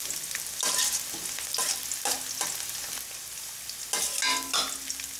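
Metal spatula stir-frying vegetables in a stainless steel wok, scraping and clinking against the pan in about ten irregular strokes over a light sizzle.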